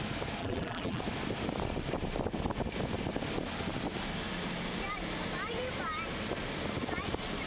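Cab noise of a vehicle driving over a rough, broken road: continual rumbling and jolting from the tyres and suspension, mixed with wind and a low engine drone.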